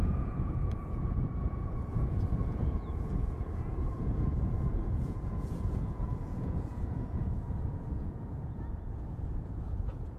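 Jet airliner engines: a heavy low rumble with a high whine that slowly falls in pitch, the loudness easing a little toward the end.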